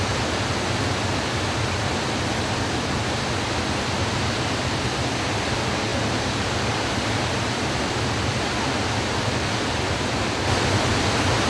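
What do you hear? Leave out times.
Steady rushing of a large waterfall in full flow, swollen by rain. Its tone shifts slightly a few times.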